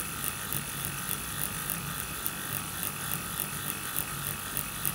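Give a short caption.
Permanent-makeup pen machine with a single-needle module running, a faint steady electric buzz as the needle strokes in and out dotting pigment.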